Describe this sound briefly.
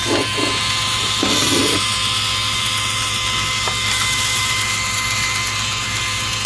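Small battery-powered electric motor driving a 3D-printed plastic gear transmission, running with a steady whine, with a few sharp clicks along the way.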